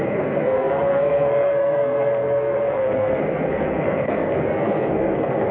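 Steam locomotive running at speed: a steady rushing rumble, with its whistle sounded about half a second in, held for about two seconds and sagging slightly in pitch as it ends.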